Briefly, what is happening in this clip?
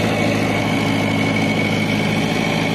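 Heavy diesel engine running.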